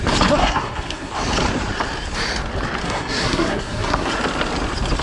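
Specialized Levo e-mountain bike descending a wet dirt-and-rock trail: tyres rolling over the ground, with steady knocks and rattles from the bike and wind buffeting the microphone.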